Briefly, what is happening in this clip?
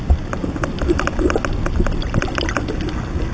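Muffled underwater ambience picked up by a camera below the surface.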